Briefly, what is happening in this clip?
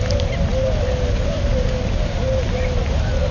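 Waterfowl calling steadily on a lake, a chorus of quick repeated honking calls.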